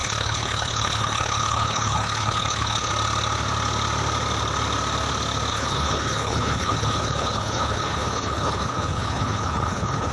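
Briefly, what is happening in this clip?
Swaraj 855 FE tractor's three-cylinder diesel engine running steadily under load as it pulls a Shaktiman rotavator through wet paddy mud.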